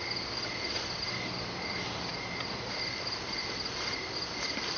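Crickets chirping steadily at night, a continuous high trill at two pitches.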